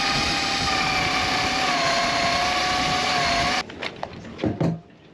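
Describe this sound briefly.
Cordless drill running steadily as it bores a hole up into a boat's fiberglass hardtop arch, a whine that sags slightly in pitch under load.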